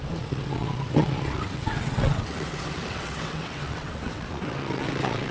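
Road traffic: a steady low vehicle engine hum, with a few light knocks.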